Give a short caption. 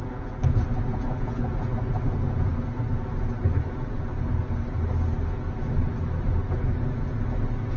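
Steady road and tyre noise with engine rumble inside a car cruising at about 60 mph on a highway.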